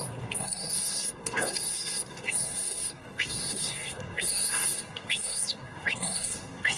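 Newborn macaque infant screaming in distress: a run of very high-pitched shrill squeals, about one a second, each ending in a falling glide.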